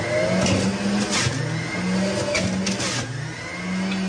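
Electric centrifugal juicer running, its motor humming steadily as apple pieces are pushed down the feed chute. Several loud crunching bursts in the first three seconds as the apples are shredded on the spinning cutter disc.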